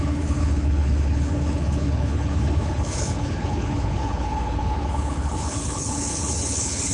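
Steady low mechanical rumble with a few faint steady tones above it, like running machinery or an engine. About four and a half seconds in, a high hiss starts and cuts off suddenly near the end.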